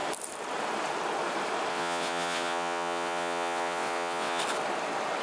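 Steady rush of a nearby river, with a few faint clicks of stones shifting as gravel is sorted by hand in a plastic scoop.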